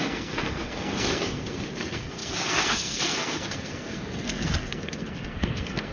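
Close rustling of clothing and gear against the microphone over a steady rush of wind noise, with a louder rustle about two and a half seconds in and a few light clicks toward the end.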